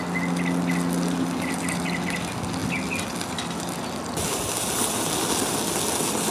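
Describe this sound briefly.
Hamburger patty sizzling over charcoal on a grill grate.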